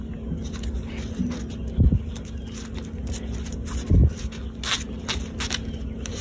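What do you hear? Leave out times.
Leather bag strap and brass buckle handled with nitrile-gloved hands: small clicks and rustles as the strap is worked through the buckle.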